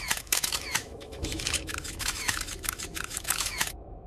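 Camera shutters firing rapidly and irregularly, several clicks a second, like a crowd of press cameras. The sound stops abruptly near the end.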